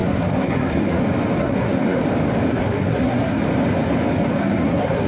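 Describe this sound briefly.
Steady cabin noise of an Airbus A380-861 on descent, the roar of its Engine Alliance GP7200 engines and the airflow over the fuselage, heard from a window seat, with a steady hum beneath it.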